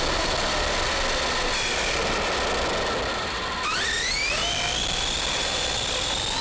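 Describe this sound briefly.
Arrma Big Rock V3 RC monster truck's electric motor and gears whining as it drives over pavement.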